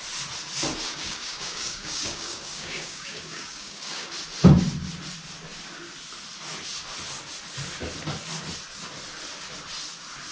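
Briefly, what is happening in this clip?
Long-handled brush scrubbing the wet outside of a stainless steel bulk milk tank in quick back-and-forth strokes, with a few sharp knocks.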